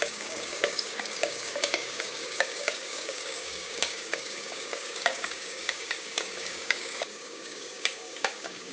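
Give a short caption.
Ground masala paste frying in hot oil with onions in a pressure cooker pot, sizzling while it is stirred, the utensil clicking and scraping against the pot many times.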